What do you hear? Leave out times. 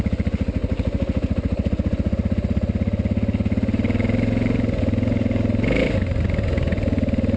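Suzuki DR650's single-cylinder four-stroke engine running while being ridden, its pitch repeatedly rising and falling as the throttle is opened and closed.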